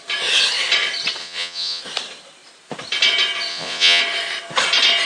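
Trampoline being bounced on: repeated thumps of the mat, each with the metal springs squeaking.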